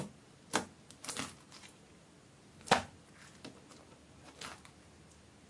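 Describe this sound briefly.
Hands squishing, pressing and stretching clear slime, giving a string of sharp, separate wet pops and clicks as trapped air pockets burst.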